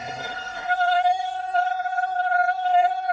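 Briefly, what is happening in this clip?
Federal Signal 2001-SRNB single-tone chopper siren sounding a steady Alert signal.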